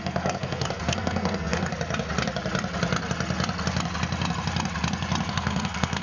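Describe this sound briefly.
Harley-Davidson Knucklehead V-twin engine idling steadily in a custom chopper.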